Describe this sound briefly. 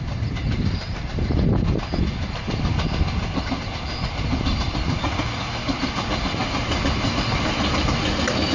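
Electric multiple-unit commuter train passing, its wheels clacking over the rail joints with a high metallic ring.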